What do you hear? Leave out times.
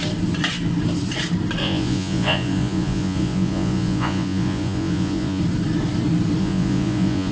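Minced pork and red chili sizzling in a wok while a metal spatula stirs them, with frequent short scrapes and clinks of the spatula against the wok. A steady low hum runs underneath.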